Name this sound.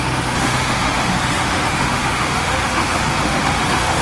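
heavy machinery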